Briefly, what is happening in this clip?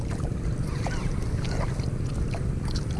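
Steady rumble of wind on the microphone and water moving around a small outrigger boat at sea.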